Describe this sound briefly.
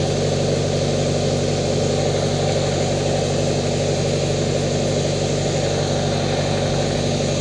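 A steady, faint engine-like hum that holds one even pitch without rising or falling, with a light hiss over it.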